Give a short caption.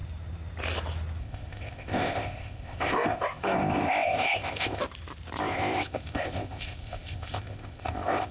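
A large water-filled latex balloon being blown up by mouth: hard breaths blown into it in several separate bursts, with the rubber and the water inside being handled.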